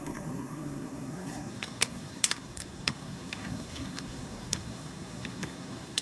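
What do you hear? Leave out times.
A steel pot of red swamp crayfish at a rolling boil, bubbling steadily.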